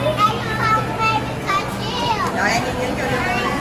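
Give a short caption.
Young children talking and calling out, over background chatter, with a low steady hum underneath.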